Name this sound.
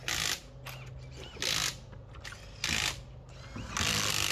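impact wrench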